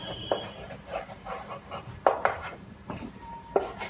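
Chalk writing on a chalkboard: scratchy strokes of chalk on the board, punctuated by about four sharp taps as letters are formed.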